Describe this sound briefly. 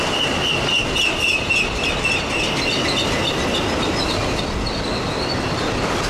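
Freight train cars rolling steadily past, with the clickety-clack of wheels over the rail.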